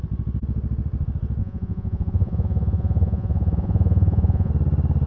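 Sport motorcycle engine running at low speed with a fast, even throb, growing a little louder about two seconds in.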